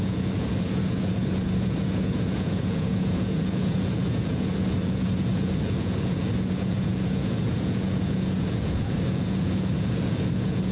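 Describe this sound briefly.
Steady cabin drone inside an Embraer E190 airliner taxiing, its two GE CF34 turbofans at low thrust. A constant low rumble carries a steady low hum and a faint high whine.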